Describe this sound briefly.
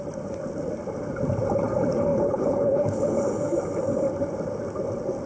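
Underwater scuba breathing through a regulator.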